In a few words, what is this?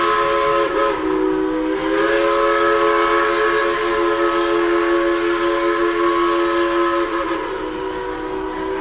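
train whistle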